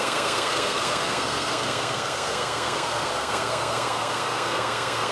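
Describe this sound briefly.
Small waves breaking and washing up on a sandy beach: a steady rush of surf with a low rumble underneath.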